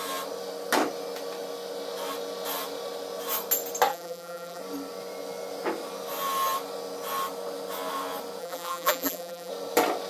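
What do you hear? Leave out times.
Electric grinder running with a steady hum while small metal alternator parts, such as screws, are held against its spinning abrasive disc, giving a rough rubbing grind. Scattered sharp clicks and knocks come over it.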